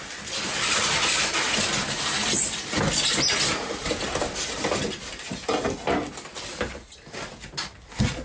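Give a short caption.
Cardboard packaging cap being lifted off a boxed dishwasher, rustling and scraping against the polystyrene packing.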